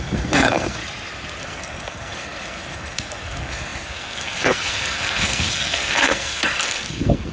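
Chunks of lamb sizzling in a wide metal pan, stirred with a slotted metal skimmer that scrapes and clinks against the pan four times. The sizzling drops away near the end.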